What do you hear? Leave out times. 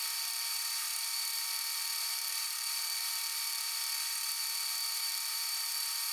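Metal lathe running with a steady high whine while it spins a steel shaft.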